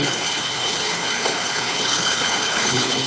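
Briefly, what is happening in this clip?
Hoover WindTunnel Tempo upright vacuum running in place on carpet with a steady high whine.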